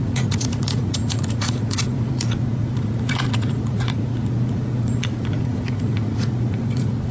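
Light, scattered metallic clicks and taps as a Gomexus power knob and its small bearings are worked onto the handle arm of a Shimano Stradic FL spinning reel. The clicks come mostly in the first half, over a steady low hum.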